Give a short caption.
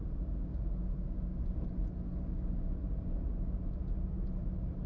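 A car driving, with steady engine and road rumble and a constant low hum.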